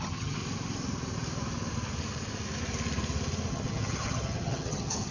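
An engine running steadily, a low pulsing rumble that grows slightly louder in the second half.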